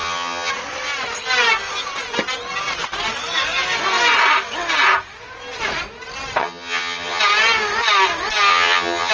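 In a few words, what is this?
power planer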